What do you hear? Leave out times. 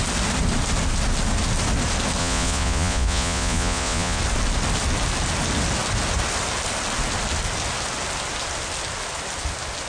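Steady rain with low rolling thunder rumbles.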